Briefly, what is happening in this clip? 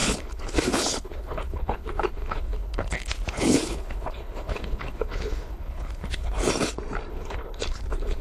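Close-miked noodle eating.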